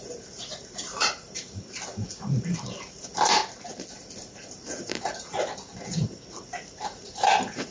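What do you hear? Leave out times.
Dog chewing and crunching small pieces of carrot off the floor: irregular crunches and clicks, a few louder than the rest.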